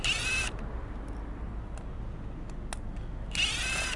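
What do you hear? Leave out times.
Power drill-driver with a T20 Torx bit briefly whirring as it backs two small screws out of a plastic fuel-flap lock actuator housing.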